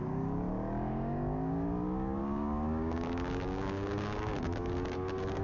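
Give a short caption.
Aprilia RSV4 RR's V4 engine, through an Arrow exhaust with a dB killer, accelerating hard from a standstill.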